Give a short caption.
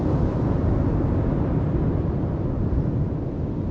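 Atlantic surf breaking on a sandy beach: a steady, deep wash of waves that swells and eases a little as each set comes in.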